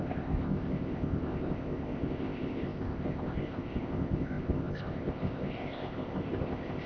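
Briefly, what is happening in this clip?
R32 subway train running at speed, with a steady rumble and clatter of wheels on the rails.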